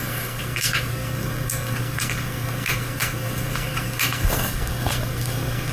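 Light clicks and taps of small metal parts and a hand tool against a GSG-522 .22 rifle being taken apart, about seven scattered clicks over several seconds.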